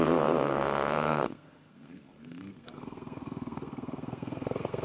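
Honda CRF450R single-cylinder four-stroke engine pulling hard under throttle on a dirt start, cutting off abruptly about a second in. After a short quiet gap, the same kind of engine thumps at low revs, growing louder toward the end.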